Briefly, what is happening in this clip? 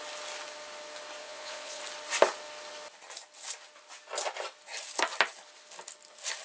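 Metal spring clamps clicking and knocking as they are opened and snapped shut one after another around a glued wooden disc stack. Scattered light clicks.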